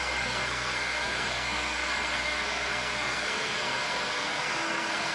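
Heat gun blowing steadily with an even hiss, pushing wet white epoxy resin into lace-like foam cells.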